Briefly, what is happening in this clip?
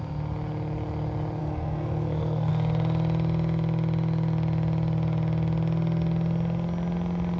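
Pickup truck engine held at high revs under heavy load while pulling a weight-transfer sled.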